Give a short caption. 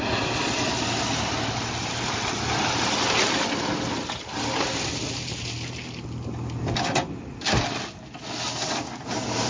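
JCB 3DX backhoe loader's diesel engine running steadily under load as the hydraulic backhoe arm works, with crushed limestone rattling and clattering out of the bucket into the truck bed.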